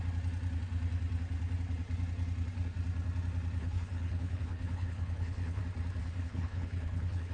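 BMW F850GS's parallel-twin engine idling steadily just after start-up, run for about 30 seconds to circulate freshly filled engine oil before the level is checked.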